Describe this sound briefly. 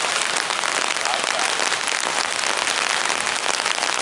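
Steady rain falling, a dense patter of drops with no break.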